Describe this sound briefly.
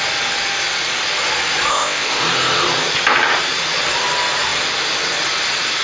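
Steady hiss of a Pade 5-axis CNC woodworking machine and robot cell running, with a few louder hissing swells and sharp single knocks.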